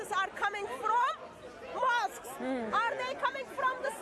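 Speech: a woman talking, with other voices chattering around her.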